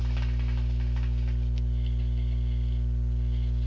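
A loud steady low electrical mains hum, with hookah water bubbling faintly as a pull is drawn through the hose in the first second and a half, then a soft breathy exhale of smoke from about two seconds in.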